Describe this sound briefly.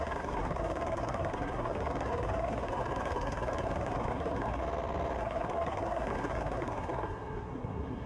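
Steady droning hum over heavy wind rumble on the microphone during flight.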